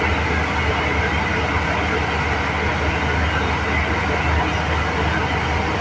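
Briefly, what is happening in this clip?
JLA Smart Wash 16 commercial front-loading washing machine on its rinse cycle: the drum turning with water and laundry sloshing inside, over a steady low hum from the machine.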